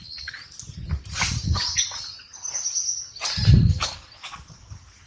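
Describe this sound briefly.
Baby macaque crying: thin high squeaks.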